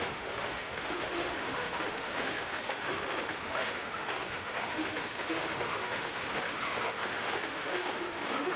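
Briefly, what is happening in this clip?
Freight train of loaded covered grain hopper cars rolling past: steady steel wheel-on-rail rumble with a rapid stream of clicks as the wheels pass over the rails.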